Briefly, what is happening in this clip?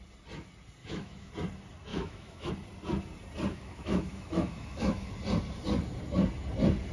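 LMS Jubilee class 4-6-0 steam locomotive 45596 Bahamas and its train. There is first a steady rumble of rolling coaches.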